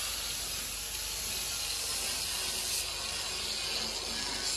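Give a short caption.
Compressed air hissing steadily from a gravity-feed paint spray gun on its air hose.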